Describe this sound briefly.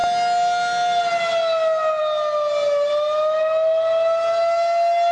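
Federal Signal 2001-SRN rotating electromechanical outdoor warning siren sounding a steady tone.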